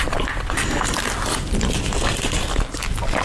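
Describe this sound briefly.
Close-miked chewing and biting of a soft baked cake, with wet mouth clicks and small crunches throughout.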